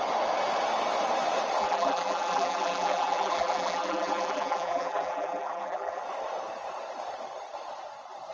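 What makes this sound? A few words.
hair dryer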